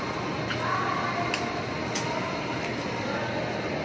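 Steady rumbling background noise in a covered parking area, with faint voices from people queuing and a few light clicks.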